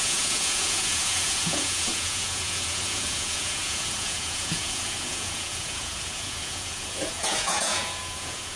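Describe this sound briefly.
Spiced potato pieces sizzling in a non-stick frying pan just after a few spoons of water were added, a steady hiss that slowly dies down.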